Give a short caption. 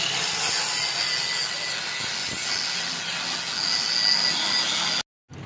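Angle grinder cutting into a steel bicycle sprocket: a steady high whine and hiss.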